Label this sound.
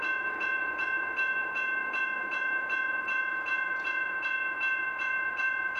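crossing bell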